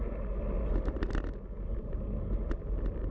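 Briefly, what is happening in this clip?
Wind buffeting the mic of a handlebar-mounted camera on a moving road bike: a steady low rumble, with a few sharp knocks and rattles as the bike rolls over bumps and cracks in the road.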